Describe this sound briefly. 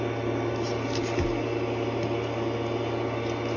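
Steady low background hum.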